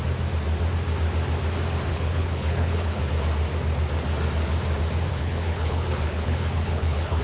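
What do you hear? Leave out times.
Engine of a boat under way, running steadily with a low drone and a faint pulsing beat, over the rush of its churning wake.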